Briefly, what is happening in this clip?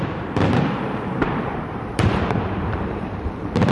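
Daytime aerial firework shells bursting overhead.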